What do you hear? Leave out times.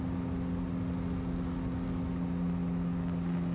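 Airbus A319 cabin noise at a window seat over the wing during descent: a steady rush of airflow and jet engine drone.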